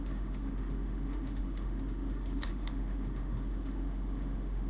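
Computer keyboard keys and mouse buttons clicking irregularly, several a second, over a steady low electrical hum.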